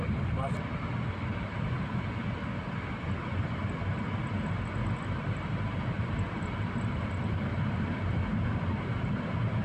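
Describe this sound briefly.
Steady road and engine noise heard inside the cabin of a moving car: a constant low drone with tyre hiss and no sudden events.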